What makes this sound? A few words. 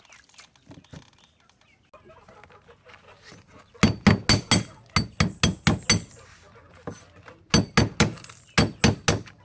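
cleaver chopping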